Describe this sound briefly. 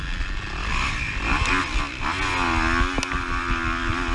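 2023 Kawasaki KX250F's single-cylinder four-stroke engine at racing speed, its pitch rising and falling over and over as the throttle opens and closes through the corners and straights. Heard close up from the rider's chest, with a few sharp knocks along the way.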